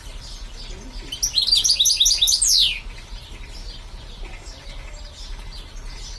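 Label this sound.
songbird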